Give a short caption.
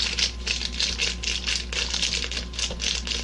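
Crinkly plastic ramen packaging being handled: a dense, irregular run of crackles and rustles.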